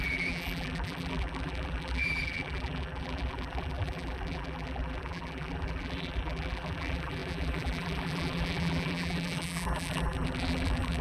Rotterdam, Stadhuis, Rotterdam, Netherlands - Weena rotonde
Traffic jams, trams, cars, motorcycles, people. Very busy area in the city, especially on a Friday afternoon.